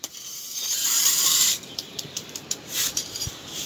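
A small trowel scraping cement and sand residue across a floor. It starts with a few sharp ticks, then one long rasping scrape about half a second in, followed by shorter scrapes and taps.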